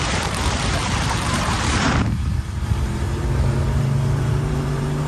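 Turbocharged pickup truck accelerating hard at full throttle, heard from inside the cab: a loud rushing roar that cuts off suddenly about two seconds in, followed by a steady engine drone.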